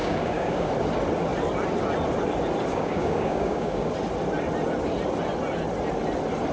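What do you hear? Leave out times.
Vintage BMT Standard subway car running at express speed through the tunnel, heard from inside the car: a loud, steady rumble of wheels on rail and running gear.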